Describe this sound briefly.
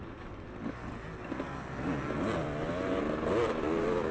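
Motocross motorcycles racing, more than one engine heard at once, repeatedly revving up through the gears and dropping back off the throttle.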